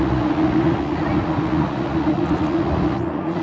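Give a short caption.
Jet engines of a KLM Boeing 747 running as the airliner taxis.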